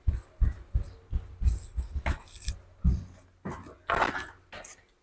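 Soft footsteps and clothing rustle as people get up and walk off: a string of light thumps, two to three a second, with a louder rustle about four seconds in.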